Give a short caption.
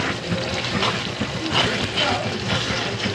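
Chunky red sauce simmering and spluttering in a frying pan.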